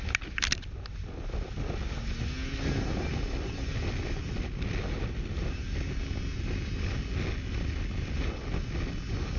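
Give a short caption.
Race snowmobile engine running hard at speed on lake ice, heard on board under a heavy low rush. The engine pitch climbs again a few times.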